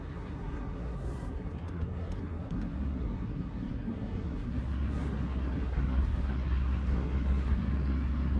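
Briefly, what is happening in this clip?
Car driving, heard from inside the cabin.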